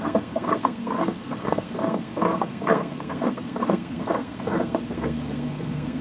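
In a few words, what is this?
handling noise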